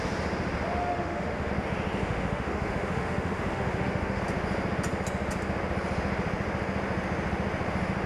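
Four-stroke petrol go-kart engine running steadily under throttle, picked up close by a camera mounted on the kart. A few short sharp ticks come about four and a half seconds in.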